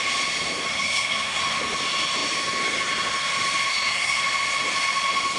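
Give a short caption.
B-52H bomber's turbofan engines running at taxi power: a steady high whine over a rushing hiss.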